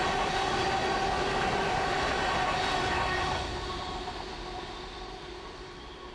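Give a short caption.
Empty coal hopper cars of a freight train rolling by at speed, steel wheels on rail with a steady ringing whine over the rumble.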